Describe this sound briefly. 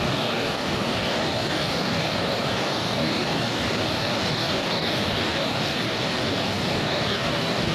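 Water spilling over a lowered spillway flap gate and falling onto the concrete chute below, a steady rushing noise. It is the surface layer of the reservoir being released to flush floating debris downstream.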